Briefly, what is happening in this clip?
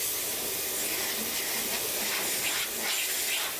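Random orbital sander with dust-extraction vacuum sanding a car door panel.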